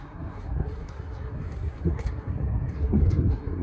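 Wind buffeting the microphone as a low rumble, with a few dull knocks, the loudest about three seconds in.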